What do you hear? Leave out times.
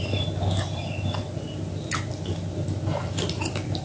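Close-miked eating sounds: a person chewing chicken curry and rice with wet mouth clicks and smacks, and fingers squishing into the saucy food on the plate. A low steady hum runs underneath.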